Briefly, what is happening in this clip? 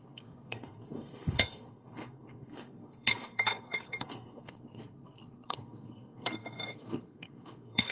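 Eating crunchy cereal: a spoon clinks against the bowl at irregular moments, with crunching and chewing between the clinks.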